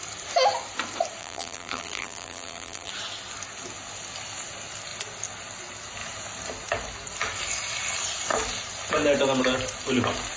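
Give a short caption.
Shallots, crushed ginger and garlic sautéing in coconut oil in a clay pot with a light sizzle, while a wooden spatula stirs and scrapes them against the pot.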